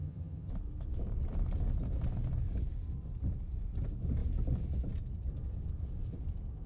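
Car's engine and tyre rumble heard from inside the cabin while driving, a steady low noise that grows louder about half a second in.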